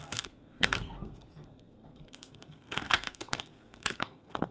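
Plastic protective film being peeled and torn off a new foldable phone, crinkling in short scattered bursts: right at the start, about a second in, and again between three and four and a half seconds in.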